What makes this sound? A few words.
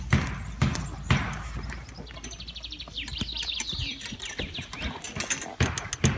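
steps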